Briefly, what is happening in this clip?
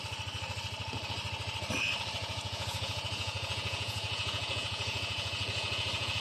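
Motorcycle engine idling steadily, a rapid even low putter.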